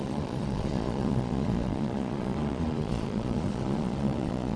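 Wind buffeting the microphone: a steady, low rumbling rush.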